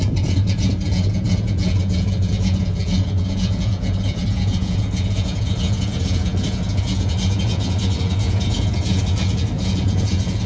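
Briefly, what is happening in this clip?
1971 Pontiac LeMans GT37's V8 engine idling steadily at an even pitch.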